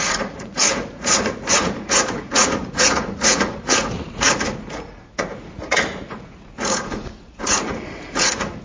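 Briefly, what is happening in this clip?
Hand socket ratchet clicking in quick strings as it runs seat-pan bolts down into their lock nuts.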